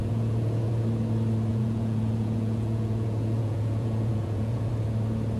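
Cessna Turbo 206's turbocharged six-cylinder Lycoming engine and propeller giving a steady in-flight drone inside the cabin, with a strong low hum and an even noise of air over the airframe.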